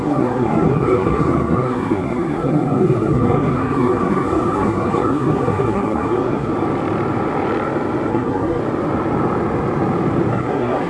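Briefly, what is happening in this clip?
McDonnell Douglas MD520N NOTAR helicopter hovering close by: steady main-rotor and turbine noise with a thin, steady whine above it.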